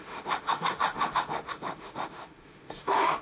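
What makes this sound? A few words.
scratch-art stylus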